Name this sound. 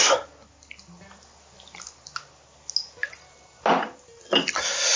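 eating sounds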